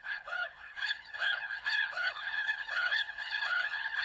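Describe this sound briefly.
Snow goose calling: a dense, continuous chorus of many overlapping high yelping honks.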